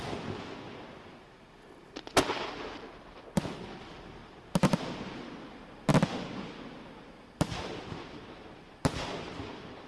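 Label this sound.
fireworks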